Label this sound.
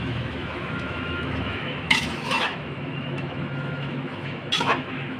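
stirring spoon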